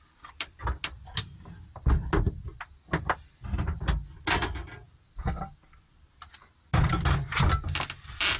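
Cookware being handled on a gas hob: an irregular run of knocks and metallic clatters as a metal tray of sliced mushrooms is moved and a frying pan is set down on the burner grate. The loudest clatter comes about six and a half to seven and a half seconds in.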